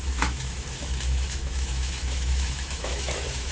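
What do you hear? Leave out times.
Nasi goreng (fried rice) sizzling in a small electric pan while a plastic spatula stirs and scrapes through it, with scattered light clicks.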